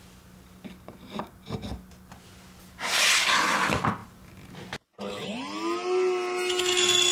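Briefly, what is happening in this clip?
Table-mounted wood router switched on, its whine rising as the motor winds up to a steady high speed.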